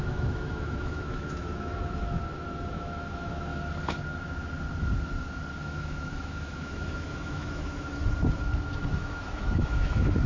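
Wind rumbling on the microphone, with a thin steady high-pitched tone running through it. One click comes near the middle, and the low bumps grow louder in the last few seconds.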